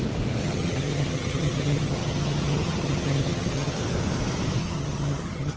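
Wind buffeting the microphone outdoors, a loud, rough, rumbling rush that cuts off suddenly near the end.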